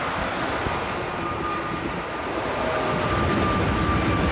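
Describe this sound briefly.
Jet noise of an Airbus A321neo climbing out overhead: a steady roar with a thin whining tone that slowly falls in pitch as the aircraft moves away.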